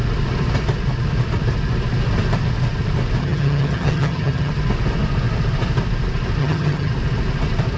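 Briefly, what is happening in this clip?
Rail motorcar (speeder) running steadily down the track, its small engine and rolling noise even throughout.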